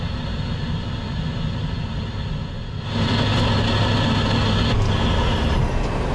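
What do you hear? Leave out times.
The HondaJet's twin GE Honda HF120 turbofans running at taxi power, heard in the cockpit as a steady hum with a faint whine.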